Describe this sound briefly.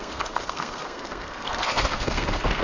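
Shallow river water rushing over a gravel bed.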